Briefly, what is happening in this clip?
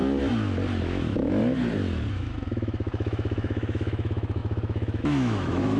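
Gas Gas 350 dirt bike engine revved up and down again and again in short blips.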